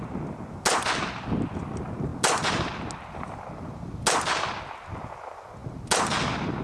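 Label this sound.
pistol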